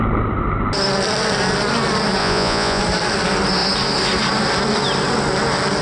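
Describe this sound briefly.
Honey bees buzzing around a hive entrance, many bees flying close by. For most of the stretch the buzz is slowed down with the slow-motion footage, sounding low and dull like a drone.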